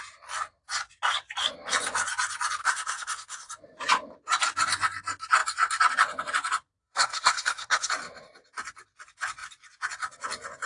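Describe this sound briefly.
Metal scraper blade scraping caked grime off a BMW E30 motor-mount heat shield, in runs of quick strokes with a few short pauses.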